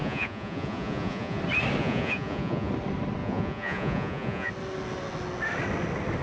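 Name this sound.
wind noise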